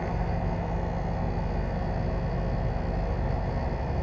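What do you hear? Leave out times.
Lennox Merit Series 3-ton heat pump outdoor unit running.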